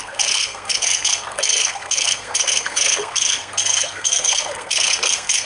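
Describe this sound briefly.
Female pelatuk sampit, a small woodpecker, giving long rattling 'ngecret' chatters: strings of fast, high, dry notes, one run after another with short breaks between.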